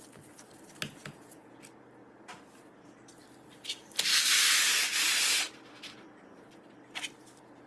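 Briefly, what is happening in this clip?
Precision screwdriver working the battery mounting screws in a laptop's plastic and metal chassis: scattered light clicks and scrapes of the tip in the screw heads.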